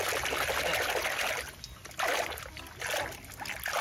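A hand swishing and splashing through soapy, foamy water in a basin of plastic toys. It comes as one long stirring stretch, then a few shorter splashy strokes.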